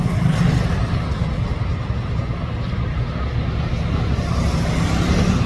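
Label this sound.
car traffic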